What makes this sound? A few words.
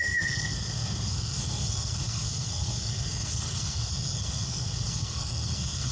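animal call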